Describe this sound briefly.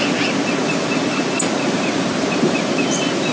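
Steady rush of flowing river water with small bird calls over it.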